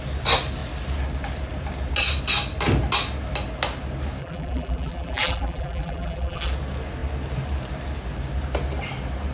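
Metal spatula scraping and clattering against an aluminium wok while stirring minced meat and vegetables, with a quick run of knocks two to four seconds in and one sharp clack a little after five seconds. The food gives a faint sizzle, and a steady low hum runs underneath.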